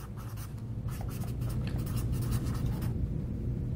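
Pens scratching on paper as several people write, a quick run of strokes that stops about three seconds in, over a low steady room hum.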